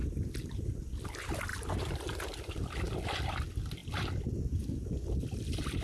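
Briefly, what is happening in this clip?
Water trickling and splashing off a wet cast net as it is lifted from a shallow pool and gathered by hand, in short irregular spatters, over a steady low wind rumble on the microphone.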